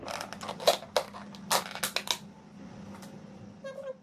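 Thin plastic lid being pried off a clear takeaway tub: a quick run of sharp crackles and snaps over the first two and a half seconds, then quieter handling.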